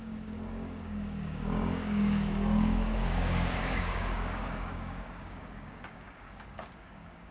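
A motor vehicle passing by, its engine sound swelling to a peak about two and a half seconds in and then fading away. A few light clicks come near the end.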